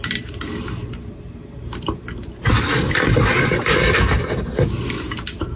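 Fingers handling a small LED light-stick assembly and its thin wires on a work table: scattered light clicks and rustles, becoming busier about halfway through.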